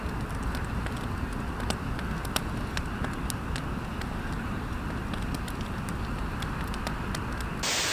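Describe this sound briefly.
Wood campfire burning, crackling with irregular sharp pops.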